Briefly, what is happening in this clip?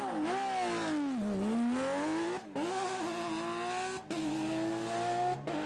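Porsche 997 GT3 rally car's flat-six engine settling to a steady idle.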